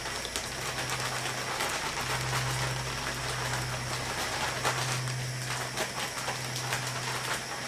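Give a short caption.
Hot cooking oil sizzling and crackling steadily in a pot on a propane fryer burner while fries cook, with a low hum that swells and fades underneath.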